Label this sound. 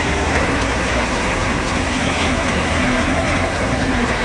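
traffic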